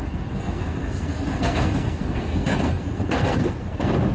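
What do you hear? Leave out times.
Osaka Metro Midosuji Line train running on elevated track, heard from the front of the train: a steady rumble of wheels on rail.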